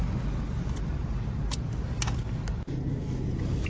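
Low, steady rumble of a car idling, heard inside the cabin, with a few light clicks.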